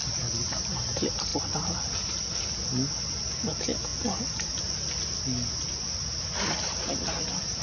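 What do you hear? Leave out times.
Steady high-pitched drone of insects, with scattered short, faint calls and a few soft clicks lower in pitch.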